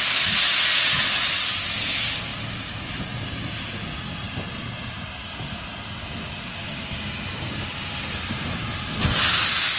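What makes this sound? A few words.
steam locomotive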